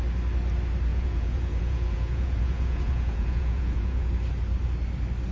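Steady low rumble with a fainter hiss over it: constant room background noise.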